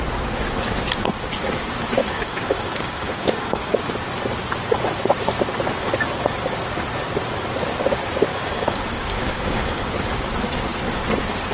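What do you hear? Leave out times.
Potting soil being scooped with a metal trowel and pressed around a succulent by gloved hands.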